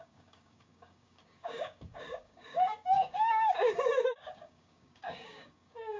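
High-pitched, breathless laughter in several bursts after a quiet start, falling in pitch near the end.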